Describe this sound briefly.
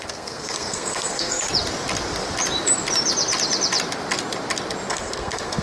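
Wooden scarecrow whirligig turning in the wind.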